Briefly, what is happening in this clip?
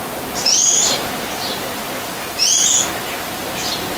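A small bird calling over and over.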